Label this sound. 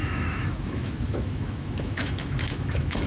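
crow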